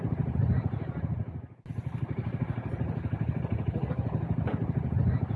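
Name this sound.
engine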